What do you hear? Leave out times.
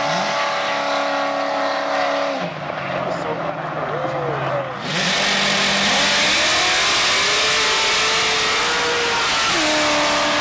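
Car burnouts: engines revving up and down over the hiss of spinning, squealing tyres, in long bursts.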